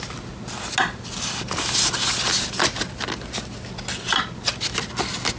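Paper prop banknotes rustling as they are handled and stacked, with a few sharp clicks: the loudest about a second in, another couple a little past four seconds.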